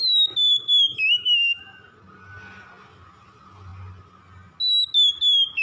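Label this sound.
magpie-robin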